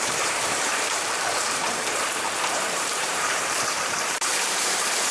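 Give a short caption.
Heavy rain pouring onto wet pavement, a steady dense hiss.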